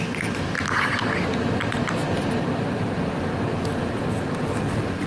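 Small glass MAC Paint Pot jar being closed and handled: a quick run of sharp clicks and taps from its screw-on lid in the first two seconds, then only steady background noise.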